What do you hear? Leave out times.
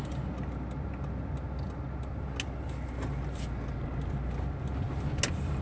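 Car cabin noise while driving.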